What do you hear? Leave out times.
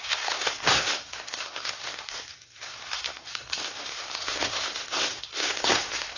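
Small plastic bags of square diamond-painting drills, joined in a strip, crinkling as they are handled: an irregular crackly rustle that swells and dips.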